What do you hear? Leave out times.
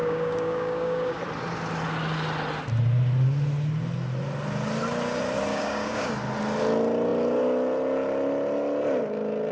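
Loud high-performance vehicle engines heard in a run of short cut-together clips.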